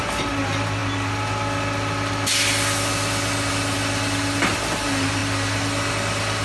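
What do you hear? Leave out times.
Heavy diesel engine of a concrete pump and mixer truck running steadily with a low hum.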